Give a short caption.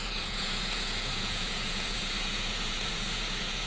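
Butane torch lighter's flame hissing steadily while it lights a cigar.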